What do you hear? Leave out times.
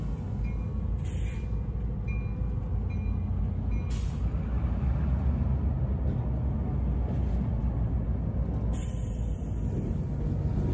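Two diesel freight locomotives, a CSX unit and a Norfolk Southern unit, passing close by with a heavy, steady engine rumble and rolling wheels on the rails.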